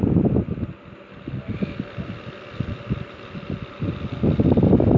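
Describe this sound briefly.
Arno NV-16 table fan running, its airflow blowing straight onto the microphone as a loud, steady rush of air.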